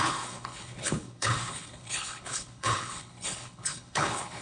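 Metal bench scraper scraping and knocking against a stone countertop as it is pushed under a ball of sourdough to round and tighten it. About eight short scrapes, each cutting in sharply and fading quickly.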